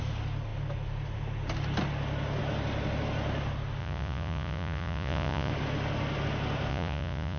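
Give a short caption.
Semi truck's diesel engine running steadily at low speed, a constant low drone.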